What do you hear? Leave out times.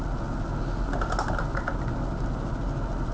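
Computer keyboard being typed on in short bursts of key clicks, entering numbers.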